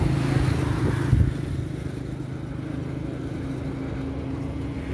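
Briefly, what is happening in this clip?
Diesel locomotive hauling a slow works train.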